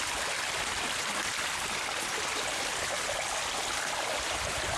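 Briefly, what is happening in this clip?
Water flowing steadily.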